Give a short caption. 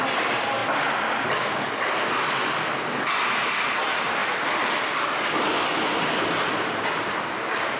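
Ice hockey skates scraping and carving across the ice in quick repeated strokes, with occasional thuds.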